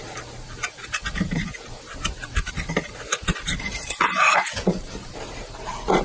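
Light scratching and rustling of a wheel marking gauge and the wooden workpieces being handled on a bench, with a short scrape a little past four seconds in and a sharp knock near the end.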